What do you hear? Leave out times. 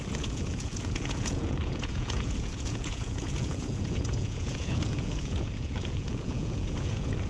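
Wind buffeting the camera's microphone over a mountain bike riding fast down a rough dirt singletrack: a steady deep rumble from the tyres and wind, with many quick clicks and knocks as the bike rattles over the ground.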